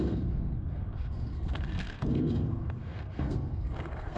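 Stunt scooter riding on skatepark ramps: a continuous rumble of the wheels rolling on the ramp surface, with a few sharp knocks and clacks as the scooter hits the ramp.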